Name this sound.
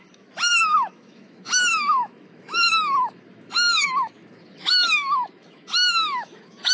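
kitten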